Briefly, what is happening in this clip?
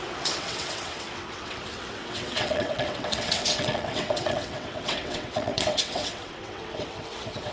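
A polecat scrabbling inside a corrugated plastic drainage pipe, its claws clicking and scratching on the ridged plastic in bursts.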